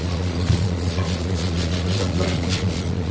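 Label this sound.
sanding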